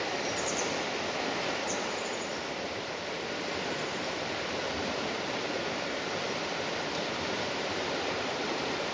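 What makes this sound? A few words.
ambient noise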